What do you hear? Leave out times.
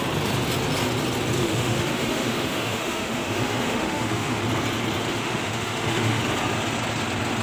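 Small engine-driven rice thresher (bolhot) running steadily as rice stalks are fed into its drum.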